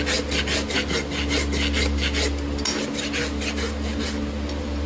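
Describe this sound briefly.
Farrier's rasp filing the bottom of a horse's hoof to level it for a shoe. It comes in runs of quick rasping strokes with short pauses between them.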